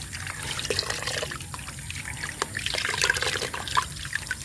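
Water splashing, trickling and dripping in a bucket as a clump of freshly dug ginger rhizomes is swished and rubbed clean by hand, with many small irregular splashes.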